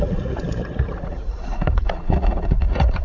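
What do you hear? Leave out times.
Underwater sound picked up by a GoPro in its housing during a scuba dive.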